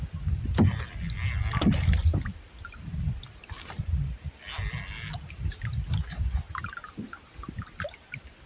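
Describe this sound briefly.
Water slapping and gurgling against the hull of a small outrigger boat.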